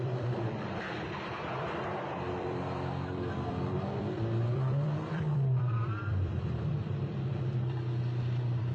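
Car engines running hard in a film car chase over tyre and road noise. One engine rises in pitch about four to five seconds in and falls back, and there is a short tyre squeal just after.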